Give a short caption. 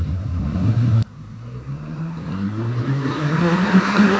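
Volkswagen with an aftermarket sport exhaust accelerating in a concrete road tunnel; its note rises and falls as it pulls away.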